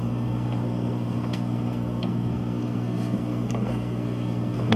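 Steady low electric hum of aquarium pump equipment, even in level throughout, with a few faint clicks on top.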